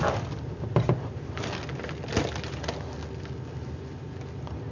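Plastic pneumatic tubing being handled and pulled into place: soft rustling with a few light knocks, the loudest about two and a half seconds in.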